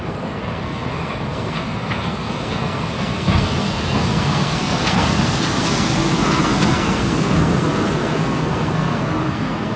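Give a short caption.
Distant freight train running through the yard.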